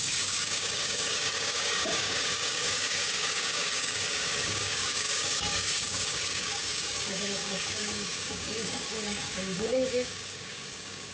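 Oil and masala sizzling in a hot aluminium pressure cooker while a ladle stirs, with a few light knocks of the ladle against the pot; the sizzle eases off toward the end.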